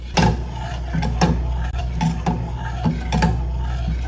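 A ladle stirring a liquid mixture in a stainless steel saucepan, knocking and scraping against the pan's sides and bottom in about a dozen irregular taps, over a steady low hum.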